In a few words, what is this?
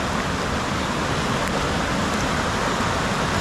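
floodwater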